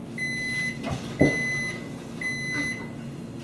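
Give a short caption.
Microwave oven beeping.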